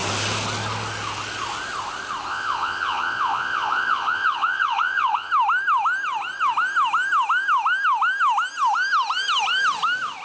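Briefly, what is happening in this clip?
Emergency vehicle siren: one slow falling wail.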